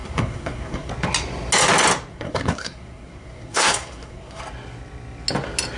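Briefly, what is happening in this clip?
Parts of a small outboard carburetor and a screwdriver clinking and clacking on a metal workbench as the carburetor is taken apart to clear a plugged fuel passage.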